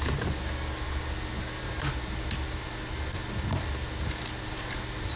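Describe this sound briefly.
Scattered light taps and clicks of a pen and metal ruler being set down and moved on a drawing book on a wooden table.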